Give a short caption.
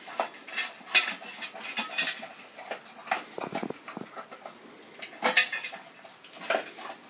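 Dog eating from a stainless steel bowl: irregular crunches and clinks of the metal bowl.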